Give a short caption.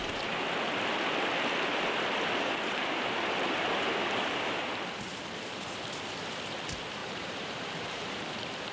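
Shallow creek water running over a rocky riffle.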